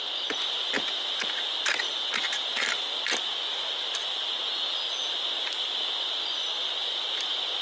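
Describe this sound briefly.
Steady, high-pitched insect drone, like crickets or cicadas.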